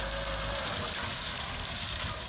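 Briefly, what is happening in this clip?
Kubota M60-40 tractor's diesel engine running under load while pulling a disc implement, fading as it moves away.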